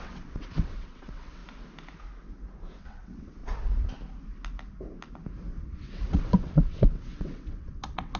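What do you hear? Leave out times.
Footsteps and scuffs on a debris-strewn floor in a large empty room.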